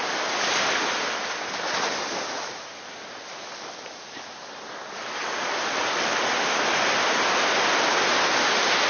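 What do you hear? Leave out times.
Sea waves breaking on a beach.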